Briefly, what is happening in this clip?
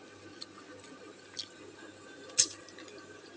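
Scattered small clicks and wet ticks of eating noodles and broth, irregularly spaced.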